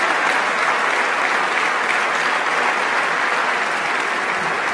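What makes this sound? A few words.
applause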